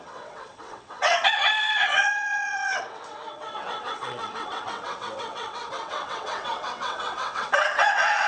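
Red Dorking roosters crowing twice: a long crow about one and a half seconds in and another near the end that trails off in a falling note, with hens clucking between the crows.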